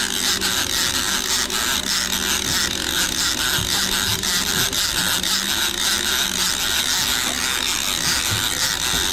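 Conventional lever-drag fishing reel working under the load of a hooked albacore tuna, a continuous whirring with fast, even clicking, over a steady rushing background.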